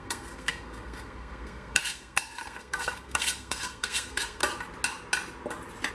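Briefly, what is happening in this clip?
Spoon clinking and scraping against glass dessert bowls in irregular runs of quick sharp clicks, with short pauses between runs.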